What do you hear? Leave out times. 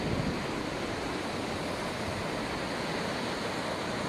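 Surf washing onto a sandy beach, a steady rush of noise, with wind buffeting the microphone.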